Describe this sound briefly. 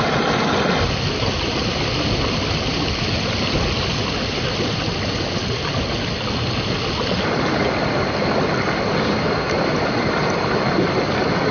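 Stream water rushing steadily.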